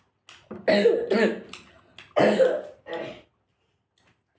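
A woman coughing and clearing her throat in a run of harsh bursts, loudest about a second in and again about two and a half seconds in.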